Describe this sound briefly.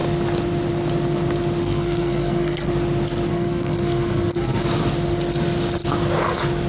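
Close-miked chewing and mouth sounds of a person eating chickpea dal with her fingers: scattered sharp wet clicks and lip smacks in small clusters, over a steady low hum.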